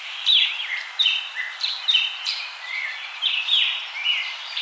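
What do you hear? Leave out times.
Birds chirping and singing, many overlapping short calls.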